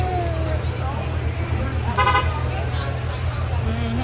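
A car horn gives one short toot about two seconds in, over a steady low rumble and the talk of people standing around.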